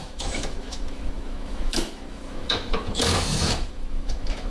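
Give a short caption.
Cordless electric ratchet running in several short bursts, loosening the strut tower brace bolts.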